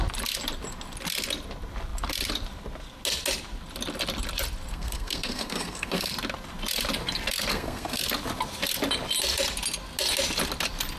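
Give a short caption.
Metal hand tools clinking and clicking irregularly, with ratchet-like clicks, as the lug nuts are worked during a car wheel change.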